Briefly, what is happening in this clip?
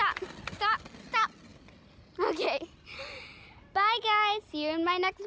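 A child's high voice, first in short wordless calls.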